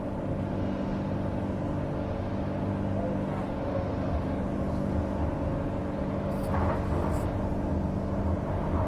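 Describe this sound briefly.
Cabin sound of a Transperth A-series electric multiple unit under way: a steady hum with several held tones over the rumble of wheels on rails.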